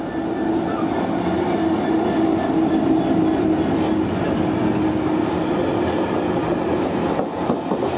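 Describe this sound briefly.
Freightliner Class 66 diesel locomotive 66615.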